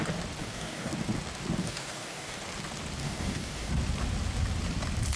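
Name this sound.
thunderstorm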